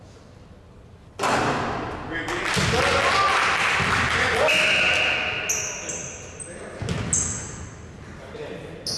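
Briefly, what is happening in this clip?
Basketball bouncing on a hardwood gym floor, with sneakers squeaking and players and spectators calling out, echoing in a large gym.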